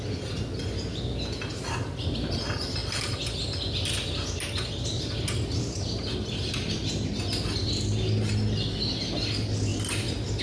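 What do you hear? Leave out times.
Birds chirping steadily in the background, with occasional light metallic clicks from hand work at the engine's valve rockers.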